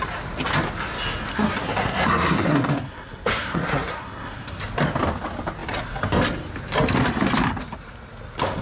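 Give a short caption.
Scrap metal and appliance parts clattering and banging as they are thrown out of a steel pickup bed, a run of separate knocks and crashes.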